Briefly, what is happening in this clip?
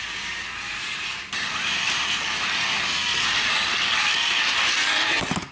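Small homemade robot's electric drive motors and gears running as it moves across the floor, growing louder as it comes closer.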